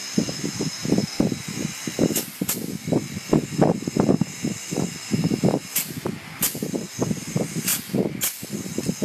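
Pneumatic fastening gun firing six times in three close pairs, each a sharp crack as it shoots a fastener into the wire of a chicken layer cage. The steel wire mesh knocks and rattles as it is handled.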